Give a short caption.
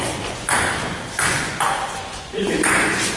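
Table tennis rallies: a celluloid ball clicking off the paddles and the table at a quick, even pace, echoing in a sports hall. There are short rallies early on and quiet gaps between points.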